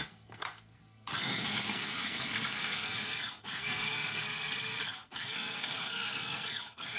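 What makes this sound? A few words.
food processor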